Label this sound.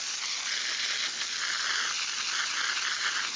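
hose spray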